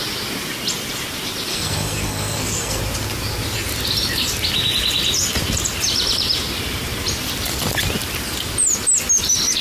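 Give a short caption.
Several forest birds calling, with repeated fast trills and short whistled notes, some sliding up or down in pitch.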